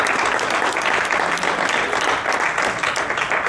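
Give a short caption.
A small audience applauding, with a few voices underneath.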